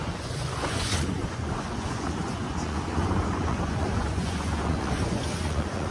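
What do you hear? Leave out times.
Wind noise on the microphone over the steady low hum of a boat's motor and the rush of water around the moving hull.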